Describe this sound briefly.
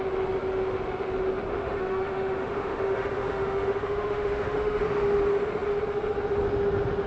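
Veteran Sherman electric unicycle riding on a tarmac lane: a steady motor whine over wind and road noise.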